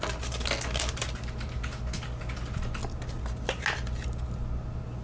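A baseball card and clear plastic card sleeves handled on a desk mat, a card slid into the plastic holder: light crinkling with scattered small clicks and one sharper click about four seconds in, over a steady low hum.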